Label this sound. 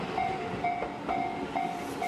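level crossing bell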